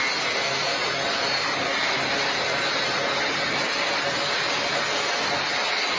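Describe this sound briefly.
Small motorcycles running at speed in a group, their engines heard through steady, heavy wind noise from riding alongside.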